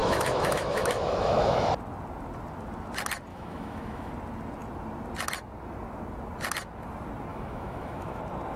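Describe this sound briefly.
Boeing 737 MAX 8 jet airliner on short final coming in low, its engine noise building to a loud rush with a falling whine.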